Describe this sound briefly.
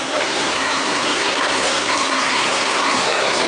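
Aquarium filter pump running: a steady rush of moving, splashing water.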